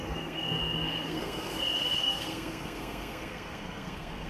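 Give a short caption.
Siemens Inspiro electric metro train running, heard from inside the car.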